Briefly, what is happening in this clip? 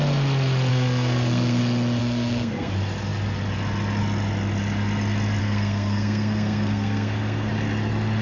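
Diesel engines of heavily loaded cargo trucks labouring up a steep grade.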